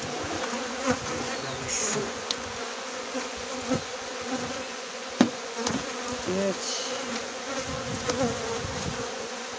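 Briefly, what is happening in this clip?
Honeybees buzzing steadily over an open hive full of bees, with scattered clicks and knocks as wooden comb frames are lifted out and set back in the hive body.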